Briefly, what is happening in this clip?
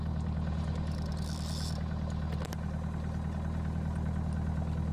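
Boat's outboard motor idling steadily, a low even hum.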